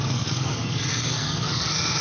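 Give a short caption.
Handheld electric aspirator blower running steadily in vacuum mode with its dust bag fitted, sucking dust from inside a desktop computer case. Its level dips briefly.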